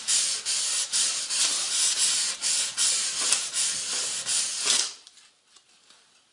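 A wad of paper tissue rubbed hard over a wooden tabletop in quick scratchy strokes, about three a second, wiping spilled paint off the wood; the rubbing stops about four and a half seconds in.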